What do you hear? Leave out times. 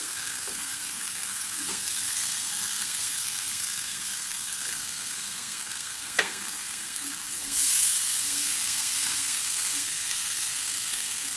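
Teriyaki-glazed pork ribs sizzling steadily on a hot electric grill plate.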